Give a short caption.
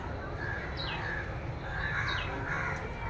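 Outdoor birdsong.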